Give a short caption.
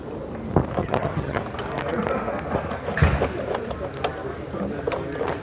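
Hand screwdriver backing small screws out of a panic device's metal head cover: faint, scattered metallic clicks and ticks.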